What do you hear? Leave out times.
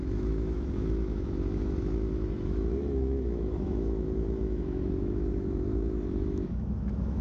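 Motorcycle engine running at a steady, slightly varying throttle, its pitch wavering gently up and down.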